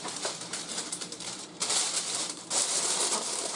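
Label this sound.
parchment paper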